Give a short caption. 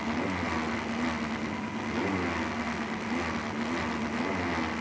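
Formula Ford race car's engine idling at a standstill, heard from the onboard camera, its pitch wavering slightly now and then.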